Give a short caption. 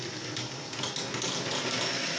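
H0-scale model trams running, their small electric motors humming with a steady whir, with scattered light clicks.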